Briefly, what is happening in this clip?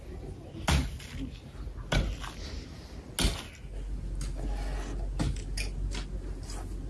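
A long-handled digging tool striking into dry, clumpy earth.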